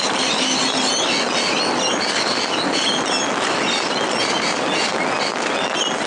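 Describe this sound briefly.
Steady rain falling.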